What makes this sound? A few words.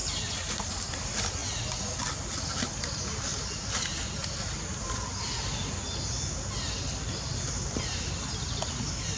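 forest ambience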